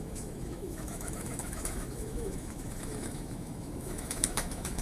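Domestic pigeons cooing softly, with a few sharp clicks about four seconds in.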